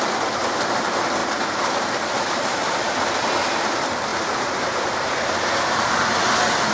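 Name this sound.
rain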